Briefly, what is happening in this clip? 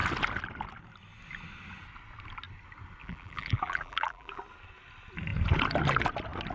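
Scuba diver breathing through a regulator underwater.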